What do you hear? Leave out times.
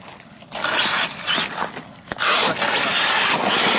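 Radio-controlled monster truck driving hard on dirt.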